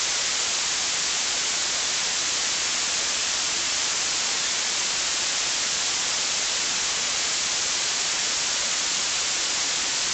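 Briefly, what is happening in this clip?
Loud, steady static hiss with no voice or other sound through it: a recording fault where the audio went out.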